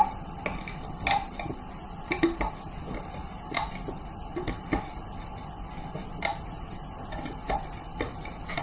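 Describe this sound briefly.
Light, irregular clicks and taps of a loom hook and rubber bands against the plastic pins of a loom band loom as the bands are looped up, over a steady hiss.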